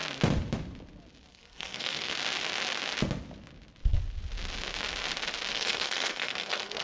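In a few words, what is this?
fireworks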